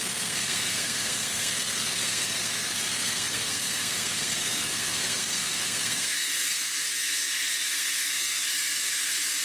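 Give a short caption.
Cummins 5.9 L inline-six turbo diesel running, heard close at the tailpipe, with its HE351VE variable-vane turbo.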